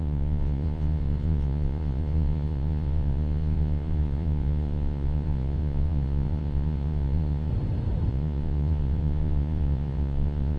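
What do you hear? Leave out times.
Boeing 767-300's jet engines at climb power just after takeoff, heard inside the cabin as a steady, dense low rumble with a faint steady whine over it.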